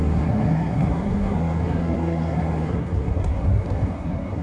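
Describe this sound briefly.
Toyota HiAce van driving, heard from inside the cabin: a steady low engine hum over road noise.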